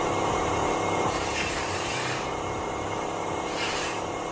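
Air-powered spray gun hissing in two bursts as Stone Guard is sprayed inside a car door panel: one of about a second, then a shorter one, over a steady low hum.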